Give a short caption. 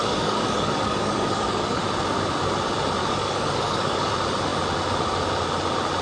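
Off-road vehicle's engine running steadily as it climbs a dirt trail, with a constant high whine over the engine and trail noise.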